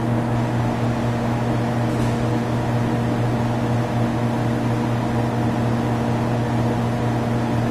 Household Air Conditioner Window Mounted 02
Household Air Conditioner Window Mounted
Conditioner, Household, Mounted, Window